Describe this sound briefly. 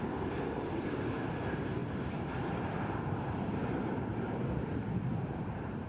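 Boeing 737-800's two CFM56-7B turbofan engines at takeoff power during the takeoff roll: a steady jet noise that grows gradually louder as the airliner accelerates down the runway.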